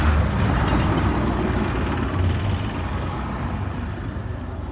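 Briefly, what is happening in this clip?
A three-wheeled auto-rickshaw driving past on the road.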